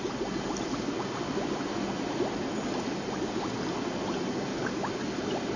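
Carbon dioxide bubbling steadily through water in a gas-washing flask: a continuous fast patter of small bubbles. The bubbling shows the gas flow, so the dose of gas can be controlled.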